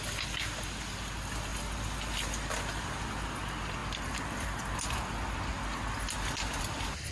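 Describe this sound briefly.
Seashore ambience: a steady low rumble of wind and surf, with scattered light clicks and clinks of small hard objects.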